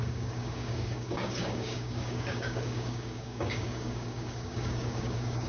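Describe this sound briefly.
A steady low hum with a few scattered knocks and clatters: handling noise picked up by the microphones at the council table.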